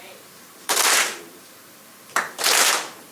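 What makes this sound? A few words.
audience clapping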